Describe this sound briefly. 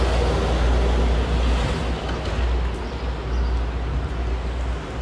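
City street traffic noise.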